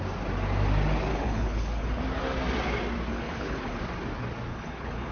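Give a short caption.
A long wooden rolling pin worked back and forth over a large sheet of shaobing dough on a stainless-steel table, a low rolling rumble that swells and eases with the strokes, over steady background noise.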